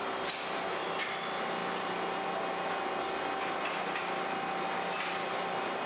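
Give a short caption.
Selco 2R1275 two-ram baler running: a loud, steady mechanical din from its hydraulic power unit and conveyor, with a steady hum and scattered knocks and rattles.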